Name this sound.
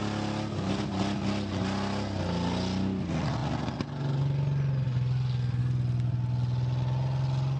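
truck engine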